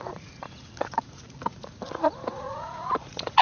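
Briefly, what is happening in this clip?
Backyard chickens clucking close by.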